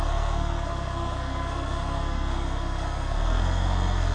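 Range Rover Evoque's engine running low as the SUV crawls slowly over rough dirt ruts, its low rumble swelling about three seconds in.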